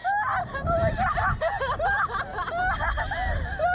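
Two girls laughing hard in quick, high-pitched bursts, one burst after another.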